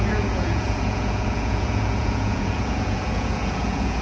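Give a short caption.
Car wash machinery running with a steady low hum, heard from inside a car, with four short hisses of air spread through.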